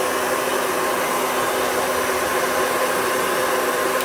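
Remington hand-held hair dryer running steadily, its motor blowing a constant rush of air with a steady low hum underneath.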